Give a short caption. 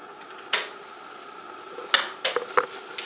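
Sharp wooden clicks of a fast chess game: pieces set down on the board and the chess clock pressed, about eight in all.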